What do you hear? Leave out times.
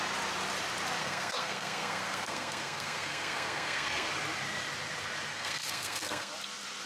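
A spoon scraping and clinking in a steel bowl as spiced fruit salad is scooped into a plastic cup, over a steady hiss.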